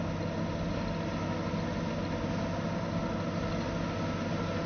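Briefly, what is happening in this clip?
Heavy diesel engine of earthmoving machinery running steadily at a constant speed.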